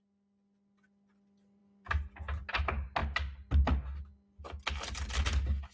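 A tarot deck being handled and shuffled by hand: after a moment of quiet, a run of quick card clicks and taps with dull thumps, then a denser, continuous rush of shuffling near the end.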